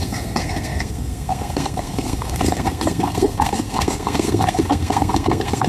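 Sticky slime being stirred in a plastic cup: faint, rapid little wet clicks and crackles that start about one and a half seconds in and keep going.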